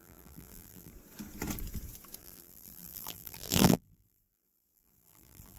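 Irregular rustling and scuffing of footsteps moving through brush, with louder scrapes, the loudest about three and a half seconds in. Right after it the sound cuts out completely for about a second, then returns.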